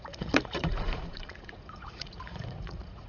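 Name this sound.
squid splashing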